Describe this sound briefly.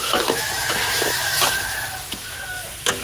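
Chicken pieces sizzling in hot oil in a large steel wok while a metal spatula stirs them, scraping and clicking against the pan.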